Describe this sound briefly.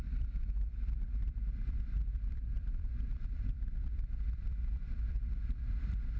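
Steady road noise of a Jeep Patriot driving a dirt road: a deep, even rumble of engine and tyres on gravel, with wind on the microphone.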